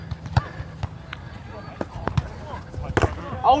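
A volleyball being struck in play on a grass court: one sharp smack a little after three seconds in, with a few lighter taps before it.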